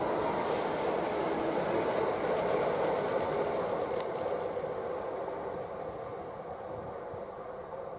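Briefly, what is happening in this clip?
Chiltern Railways Class 165 diesel multiple unit pulling out of the station: its diesel engines drone and its wheels run over the rails, growing louder as it passes close.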